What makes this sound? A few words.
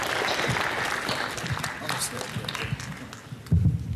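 applause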